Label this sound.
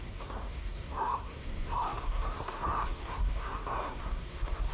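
raven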